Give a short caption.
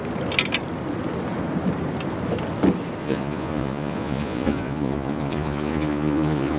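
Wind and water noise around a small aluminium fishing boat.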